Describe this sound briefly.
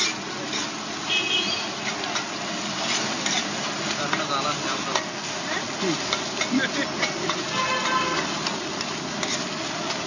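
Metal spatula scraping and clattering rapidly on a large flat griddle (tawa) as a heap of scrambled egg is chopped and turned, over a steady sizzle of frying.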